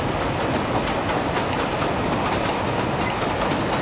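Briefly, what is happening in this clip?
Freight wagons rolling across a steel trestle viaduct: a steady rumble and clatter of wheels on the bridge.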